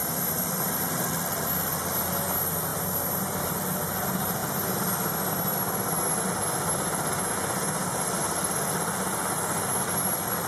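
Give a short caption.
Sikorsky S-61N helicopter running steadily, its twin turboshaft engines and rotors making a constant noise with a thin high turbine whine over it.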